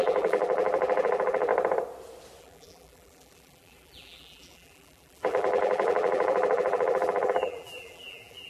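Pileated woodpecker drumming: two rolls of rapid strikes on wood, each about two seconds long, strong and loud but fading slightly at the end.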